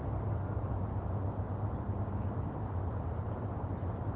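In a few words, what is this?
bird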